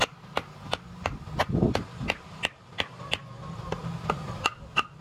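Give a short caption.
Work on bamboo poles.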